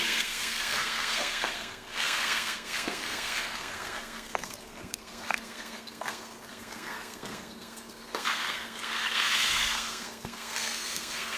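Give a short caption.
Dry-pad floor sweeper swishing back and forth over a wooden floor, the hiss swelling and fading with the strokes.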